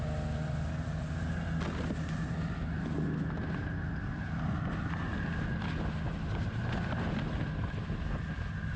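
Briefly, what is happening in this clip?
Snowmobile engine running steadily under way, pulling a towed sled across snow.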